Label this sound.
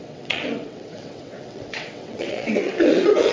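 crowd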